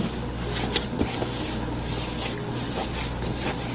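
Hands squeezing and kneading soft tamale masa dough in a stainless steel bowl: a soft, steady squishing with a few light clicks from the bowl.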